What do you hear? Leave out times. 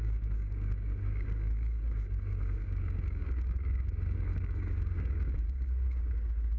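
ATV engine running steadily as the quad rides along a muddy trail, heard from the front rack with a heavy low rumble.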